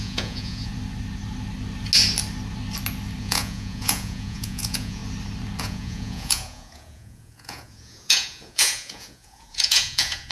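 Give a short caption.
Steel hand tools clinking and ticking on the valve gear of a Honda R16 engine: a ring spanner and screwdriver turning the rocker-arm adjusting screws and locknuts while valve clearance is set.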